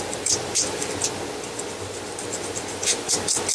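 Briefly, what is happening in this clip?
Scratching strokes raking a dry, flaky scalp through the hair to loosen dandruff: short bursts of several quick, crisp strokes, about seven bursts, with pauses between.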